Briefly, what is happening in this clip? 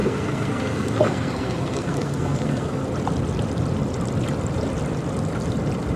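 Steady wash of water around a small fishing boat on a river.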